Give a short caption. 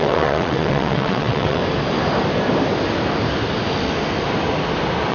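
Boeing 737-800's CFM56-7B jet engines at takeoff thrust during the takeoff roll and liftoff, a steady noisy roar with wind on the microphone.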